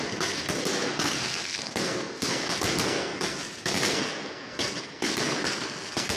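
Daytime fireworks battery (batteria) going off. A rapid, irregular string of sharp bangs, several a second, over continuous crackling, while the shells throw coloured smoke overhead.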